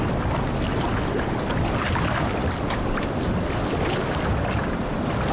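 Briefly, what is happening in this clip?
Outrigger canoe (va'a) being paddled.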